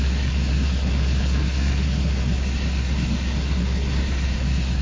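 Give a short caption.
Freshly rebuilt Mercruiser 170 3.7-litre inline-four marine engine running through a makeshift wooden muffler box. It idles steadily.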